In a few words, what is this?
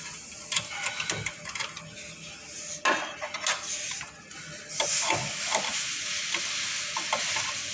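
screwdriver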